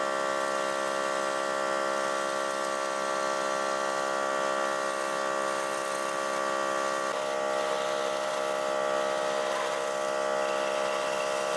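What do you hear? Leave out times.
Wood lathe running with a steady motor whine, under the scrape of a hand-held flat scraper cutting beads and grooves into the spinning wood.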